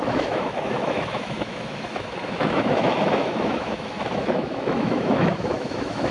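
Wind rushing over the microphone of a camera riding on a moving bicycle, mixed with the rumble of city traffic, with a few short knocks.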